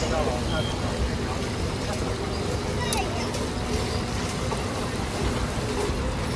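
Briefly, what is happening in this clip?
Steady street-stall ambience: hot oil bubbling around large battered chicken cutlets in an open deep fryer, mixed with passing road traffic and background chatter.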